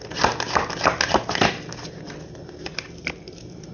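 Deck of tarot cards shuffled by hand: a quick run of crisp card snaps over the first second and a half, then only a few faint ticks.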